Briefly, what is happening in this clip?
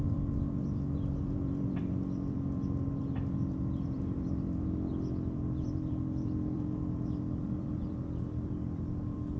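Steady low hum of outdoor ambience, even in loudness, with birds chirping here and there.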